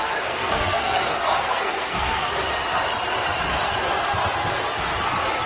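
A basketball being dribbled on a hardwood court, a soft thud about every half second, under the steady din of an arena crowd.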